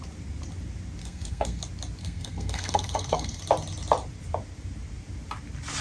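Battery-powered robotic fish toys swimming in a plastic tub of water: scattered small plastic ticks, with a quick run of about six louder clicks around the middle, over a low steady hum.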